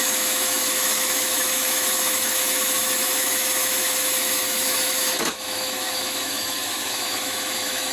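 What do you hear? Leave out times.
Wood lathe running steadily with a constant motor hum.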